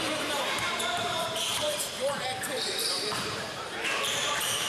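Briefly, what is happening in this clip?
Basketballs bouncing on a hardwood gym floor during a game, with players and spectators talking and calling out, echoing through a large gym.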